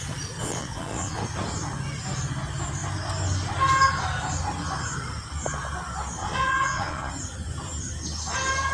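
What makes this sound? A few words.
chicken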